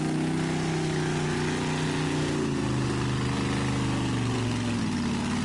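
An old Jeep's engine running hard under load as it ploughs through deep mud and water, its pitch dropping a little about halfway through, with mud and water splashing.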